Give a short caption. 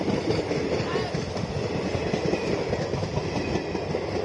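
Diesel locomotive hauling a passenger train approaching with a steady low engine drone.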